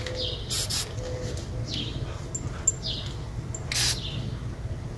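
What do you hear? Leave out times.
Aerosol spray paint can shaken.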